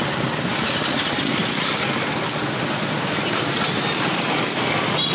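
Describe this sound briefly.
Motor scooter engines running at low speed in a crowded line of motorbike traffic.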